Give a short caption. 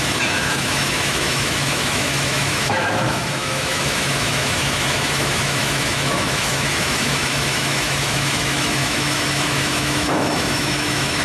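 LBL Brenta log band sawmill running with its Spider 1260 hydraulic carriage.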